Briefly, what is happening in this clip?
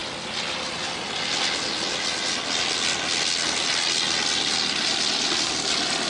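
Radio-controlled model aircraft motor and propeller noise with wind rush, heard from a camera flying with the aircraft. It runs steadily.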